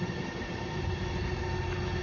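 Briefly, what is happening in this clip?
BMW K 1600 GT's inline six-cylinder engine idling steadily.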